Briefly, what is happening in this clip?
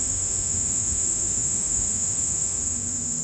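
A steady, high-pitched chorus of summer insects droning without a break.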